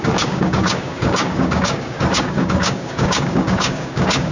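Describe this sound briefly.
Expanded metal machine running at speed.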